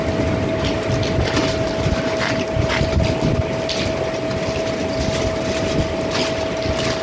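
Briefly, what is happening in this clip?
A steady machine hum with one constant mid-pitched tone, under scattered small clicks and rustles from eating by hand off foil and plastic food containers.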